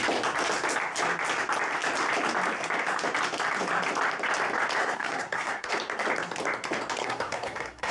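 A small audience applauding: dense hand clapping that starts abruptly and thins out near the end.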